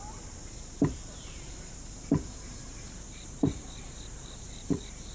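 Steady insect chorus with four dull thuds, evenly spaced about one and a quarter seconds apart.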